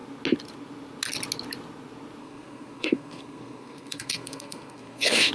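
Scattered sharp clicks and taps of a laptop's keyboard and mouse or trackpad, some single and some in quick clusters, as a user works through web pages. A short rush of breath comes near the end.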